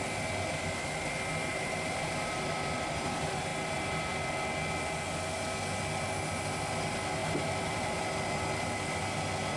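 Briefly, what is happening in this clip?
Boeing jet airliner's engines at departure thrust.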